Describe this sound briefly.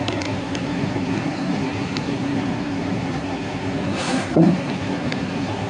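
Steady fan hum with an even low tone.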